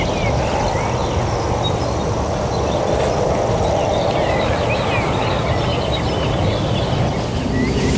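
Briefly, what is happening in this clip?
Songbirds chirping and singing in the background over steady outdoor noise.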